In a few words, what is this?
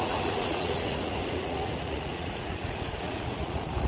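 ocean waves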